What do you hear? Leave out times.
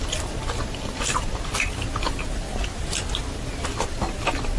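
Close-miked wet mouth sounds of a person eating soft, syrup-soaked orange rasgulla (kamalabhog): scattered small clicks and smacks of chewing.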